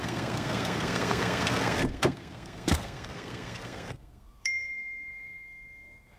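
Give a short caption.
Truck running on a highway, a steady engine and road noise with a low hum.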